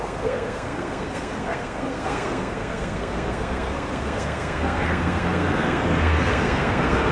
Berlin: Vermessungspunkt Friedel- / Pflügerstraße - Klangvermessung Kreuzkölln ::: 07.07.2012 ::: 01:18
7 July 2012, 01:18